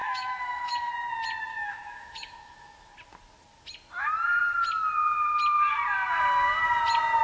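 Coyotes howling in chorus: several voices in long, overlapping, sliding wails. The howling breaks off about two and a half seconds in, and a new round starts a second later with a rising note, carrying sharp short ticks.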